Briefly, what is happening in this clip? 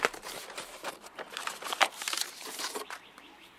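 Plastic bags and brown kraft packing paper crinkling and rustling as gloved hands rummage through a cardboard box of bagged parts, in irregular bursts with short pauses between them.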